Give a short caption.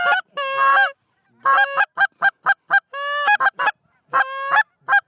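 Hand-blown Canada goose call worked in quick runs of honks and clucks, loud and close, with brief pauses between runs, imitating a flock of honkers to draw geese in.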